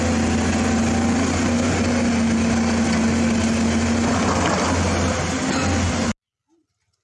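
A large Caterpillar crawler bulldozer's diesel engine running loud and steady under load as its blade shoves boulders, with rock grinding beneath. It cuts off suddenly about six seconds in.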